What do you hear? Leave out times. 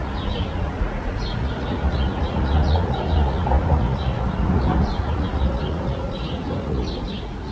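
Small birds chirping, many short quick chirps in a row, over a steady low background noise.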